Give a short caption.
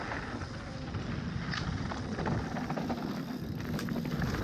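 Mountain bike riding fast down a rough dirt trail: tyres rumbling over dirt and stones, with frequent rattles and knocks from the bike over bumps.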